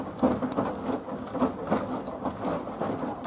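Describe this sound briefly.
Samsung WW90K5410UW front-loading washing machine's drum tumbling wet laundry through water.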